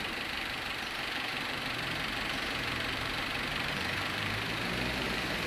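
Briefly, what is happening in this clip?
Small flatbed truck's engine running steadily, driving its truck-mounted hydraulic crane.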